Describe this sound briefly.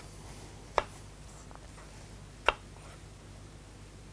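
Chef's knife cutting cucumber strips on a bamboo cutting board.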